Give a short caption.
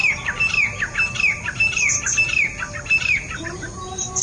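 Grey francolin calling.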